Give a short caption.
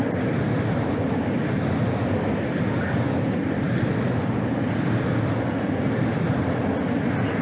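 Freight train wagons rolling steadily past close by, with a loud, continuous clatter of wheels on the rails.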